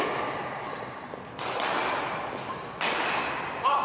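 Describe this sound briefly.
Badminton rackets striking a shuttlecock in a fast doubles rally.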